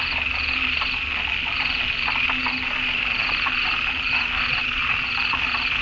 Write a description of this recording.
Frogs chirping, Ecological pool, Various frogs chirping, Goose calls